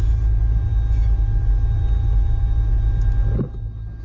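Car cabin noise while driving: a steady low rumble of engine and tyres on the road. It drops in level and changes character near the end.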